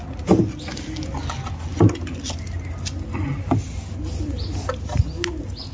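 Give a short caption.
A pigeon cooing over and over, a low arching call repeated many times. Over it come a few sharp metallic clicks and knocks from the motorcycle's front sprocket and sprocket cover being handled and fitted by hand.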